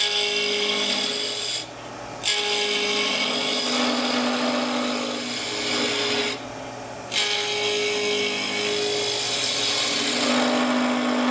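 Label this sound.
wood lathe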